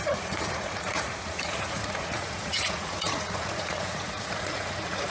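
Steel ladle stirring chicken pieces and spice powders in a pressure cooker, scraping and knocking against the pot a handful of times at uneven intervals over a steady sizzle of frying. The masala is being mixed in and fried before water is added.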